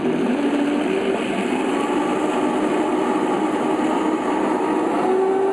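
Vitamix blender with a small container running at speed, grinding pumpkin seeds with lemon juice, garlic, olive oil and a little water into a creamy dressing. It runs steadily, and its pitch steps up a little about four and a half seconds in as the mixture smooths out.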